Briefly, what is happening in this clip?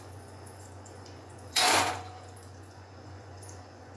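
Steel slotted ladle clinking and scraping against a kadai while stirring cashew powder roasting in ghee.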